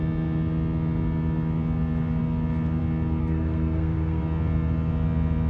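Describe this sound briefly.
Jet airliner's turbofan engines running steadily, heard inside the cabin during the climb after takeoff: a constant drone of several steady tones over a rushing noise.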